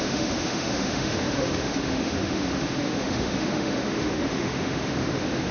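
Small fountain jets splashing into a shallow pool, fading after about two seconds, over a steady low rumble.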